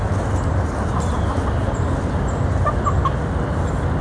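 Backyard hens clucking softly while foraging, with three short clucks in quick succession about three seconds in, over a steady low background noise.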